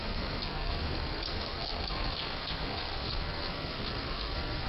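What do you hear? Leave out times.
European hedgehog crunching dry kitten biscuits from a feeding dish: an irregular run of small, crisp crackling chews over a steady background hiss.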